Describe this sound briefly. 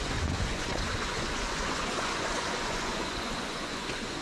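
Forest stream running full with monsoon rainwater, a steady, fairly loud rush of water over rocks.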